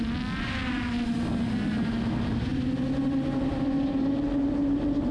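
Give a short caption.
Traxxas Aton quadcopter drone's motors and propellers running in flight: a loud, steady droning hum whose pitch wavers and dips a little now and then.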